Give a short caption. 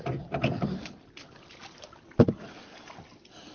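Irregular splashing and sloshing from wading in shallow water, with scattered knocks and bumps as gear and a small outboard motor are handled at a small dinghy.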